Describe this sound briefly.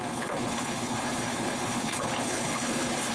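Metal clicks and clinks of Ford 7.5 differential spider gears and pinion shaft being turned and lined up by hand in the carrier.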